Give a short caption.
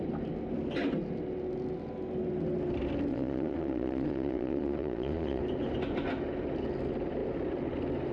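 Compact loader's diesel engine running steadily, its pitch wavering slightly as the machine works, with a few short knocks and rattles from the wooden railroad ties on the pallet forks.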